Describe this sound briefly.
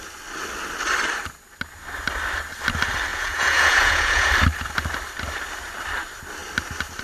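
Sliding down a snow piste.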